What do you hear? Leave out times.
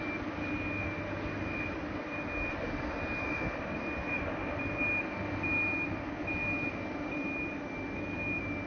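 Mobile boat hoist moving a yacht: its warning beeper sounds over and over at an even pace above the steady hum of the hoist's engine.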